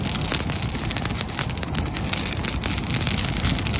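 Campfire of brush and twigs burning briskly, crackling with many small pops over a steady rushing of flames.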